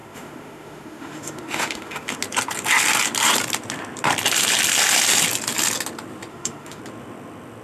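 Clear plastic wrap crinkling as it is pulled off a folding knife, in a run of crackles lasting about four seconds, followed by a few faint clicks.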